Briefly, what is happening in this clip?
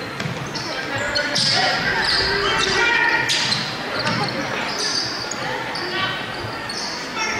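A basketball being dribbled on a hardwood gym floor, with sneakers squeaking and players and crowd calling out in a large, echoing gym.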